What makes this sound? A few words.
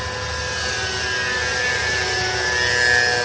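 RC plane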